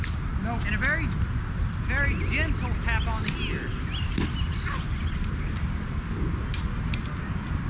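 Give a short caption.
Distant shouts and calls of players sparring on open ground, over a low steady rumble, with a few sharp knocks.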